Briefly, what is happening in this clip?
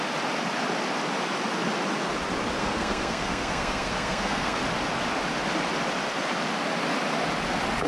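Shallow river rapids rushing steadily over stones, with a low wind rumble on the microphone at times.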